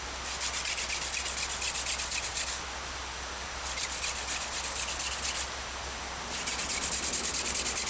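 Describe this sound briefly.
Wooden hand-drill spindle spun back and forth between the palms in a fireboard socket, wood rubbing on wood.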